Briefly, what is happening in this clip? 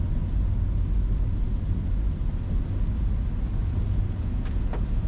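Road noise inside a moving Honda hatchback on a wet road: a steady low rumble from the tyres and engine.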